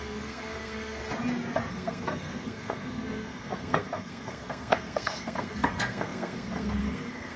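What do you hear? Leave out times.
Excavator engine running steadily under hydraulic load while a Groeneveldt Stronken Killer 1270 stump shear grips and wrenches a tree stump, with irregular sharp cracks and snaps of splitting wood and tearing roots.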